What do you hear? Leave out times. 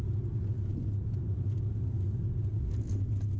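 BMW straight-six car heard from inside the cabin while driving: a steady low drone of engine and road noise, with the engine note rising in pitch several times as the car accelerates, and a few faint short knocks.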